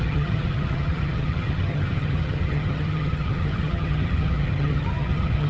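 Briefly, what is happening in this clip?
A steady engine drone over a low rumble, holding an even pitch without rising or falling.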